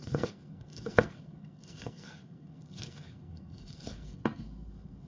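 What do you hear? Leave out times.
Knife chopping food on a cutting board: scattered sharp knocks.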